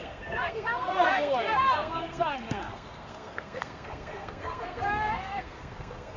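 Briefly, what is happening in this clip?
Indistinct shouts and calls from several voices on and around a soccer field, overlapping throughout.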